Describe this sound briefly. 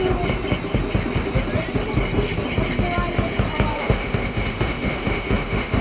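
Loud, uneven rumbling and buffeting of wind on a phone microphone, with faint voices wavering underneath.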